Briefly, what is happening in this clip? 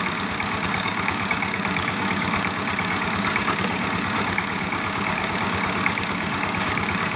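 Small battery-powered DC motor of a homemade toy cultivator running steadily, a buzzing whir with a fast, even pulse as it drives the wheels through the soil.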